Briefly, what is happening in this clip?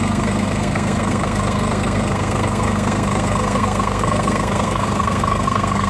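Scania R410 truck's 13-litre inline-six diesel engine idling steadily, heard from in front of the truck with the front service hatch open.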